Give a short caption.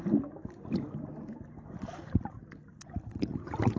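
Muffled sloshing and churning of water heard from underwater, with scattered sharp clicks and knocks.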